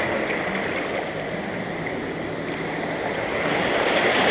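Fast-flowing river current rushing and churning against the rocks of the shoreline, a steady rush of water that grows a little louder near the end.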